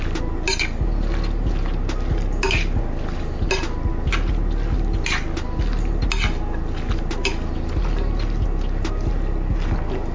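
A metal spoon stirring a wet chopped shrimp-and-crab ceviche in a glass mixing bowl. The spoon clinks sharply and irregularly against the glass about ten times, over the soft squelch of the mix.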